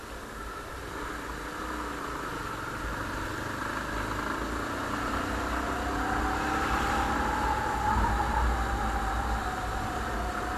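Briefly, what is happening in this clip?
Motorcycle engine running while riding.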